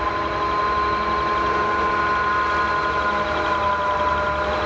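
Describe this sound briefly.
Quadcopter drone propellers whining steadily, several pitches held together and drifting slightly.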